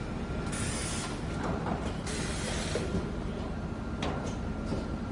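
ECO-2L two-cavity linear PET blow moulding machine running: loud bursts of compressed-air hiss about a second in and again near the middle, with a shorter one later, over a steady machine noise with a faint constant whine.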